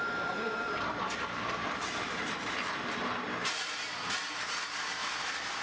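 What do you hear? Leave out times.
Factory noise around a wire mesh welding machine: a steady high-pitched whine, people talking, and sharp metallic clatter from steel wires being handled on the feeding rack.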